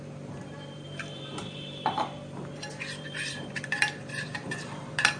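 Metal spoon stirring thick semolina batter in a glass bowl, with irregular clinks of the spoon against the glass that start after about a second and a half. The loudest clink comes near the end.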